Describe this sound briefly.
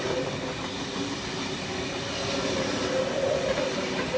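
NSW TrainLink V set double-deck intercity electric train passing through the station without stopping.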